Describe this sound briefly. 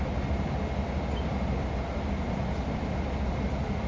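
Steady cabin noise inside a Boeing 777-300ER in flight or on the ground: a continuous low rumble of engines and airflow, with a faint steady high whine and a few faint clicks.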